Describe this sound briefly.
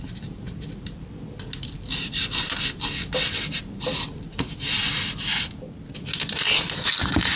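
Snap-off craft knife blade cutting through a small block of modelling foam.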